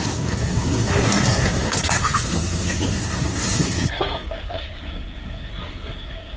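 Water sloshing and splashing in a tarp-lined pool as macaques wade and swim in it, with scattered small splashes and clicks; it turns quieter about three and a half seconds in.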